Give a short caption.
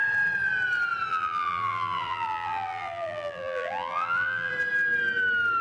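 Sirens of a fire engine and a rescue ambulance wailing on an emergency run.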